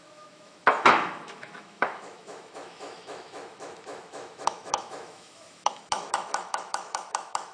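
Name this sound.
engraving tool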